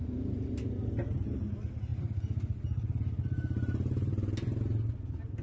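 A low, steady engine-like rumble with a fast pulse, the loudest sound, with a few light clicks of a screwdriver against a metal fitting in a washing-machine tub.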